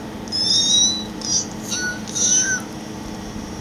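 A run of four short, high-pitched squeaks within about two seconds, the first the longest.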